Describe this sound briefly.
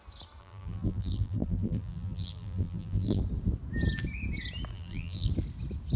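Birdsong.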